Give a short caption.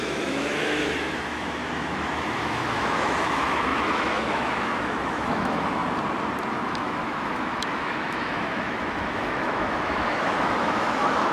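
Road traffic: vehicles passing by.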